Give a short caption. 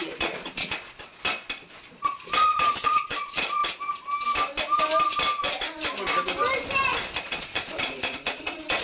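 Indistinct voices of children and adults talking in a small room, with frequent crackling handling noise.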